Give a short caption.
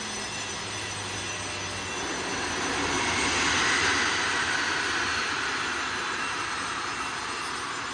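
Airbus A321's turbofan engine winding down, its whine falling steadily in pitch over a steady jet roar.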